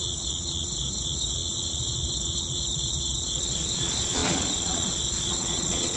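Crickets chirping: a steady, high-pitched pulsing trill, with a faint brief rustle about four seconds in.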